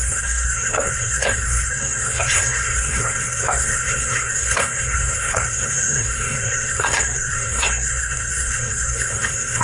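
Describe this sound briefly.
Serama bantam chickens pecking at food in a bowl.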